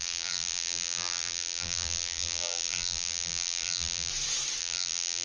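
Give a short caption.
Steel spatula stirring and scraping a chopped-onion and spice masala in an iron kadai while it fries with a steady sizzle.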